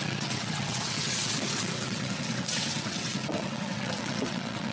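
A small engine running steadily, with two short hissing noises in the first half and two light knocks later on.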